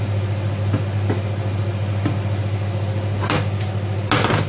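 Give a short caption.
Wooden spatula stirring chickpeas and spinach in a nonstick frying pan, giving about half a dozen scrapes and taps against the pan.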